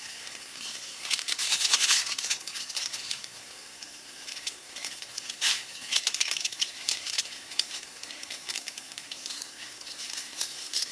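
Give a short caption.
Water poured from a glass measuring cup into a stainless steel pot. After a short pause comes a fast run of clicks, typical of a gas stove igniter, before a steady hiss from the lit burner under the pot. Bursts of rustling and light knocks follow as the instant noodles are handled.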